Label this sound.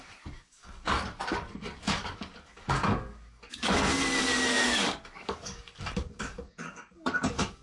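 cordless drill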